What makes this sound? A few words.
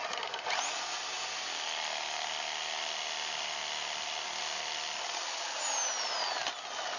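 reciprocating saw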